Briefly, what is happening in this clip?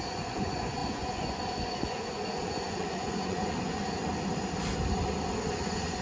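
Jet airliner engines running steadily, a whine of held tones over a low rumble.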